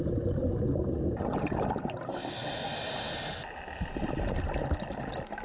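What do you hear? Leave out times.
A scuba diver breathing through a regulator, heard underwater: a few sharp hissing inhalations and long gurgling rushes of exhaled bubbles.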